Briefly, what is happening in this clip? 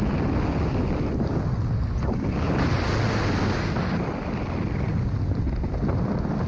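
Wind blasting across a skydiver's head-mounted camera microphone during canopy flight under an open parachute: a loud, steady low rush that thins out briefly a few times.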